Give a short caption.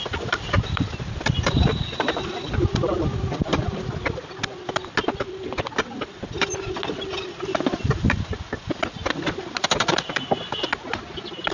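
Building-site work noise: frequent sharp knocks and clatter of wooden shuttering poles and bricks being handled, with birds calling in the background.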